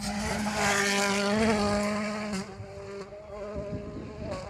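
Rally car passing close at speed, its engine note loudest about a second in and then fading away. A fainter, steady engine buzz from another rally car further off follows.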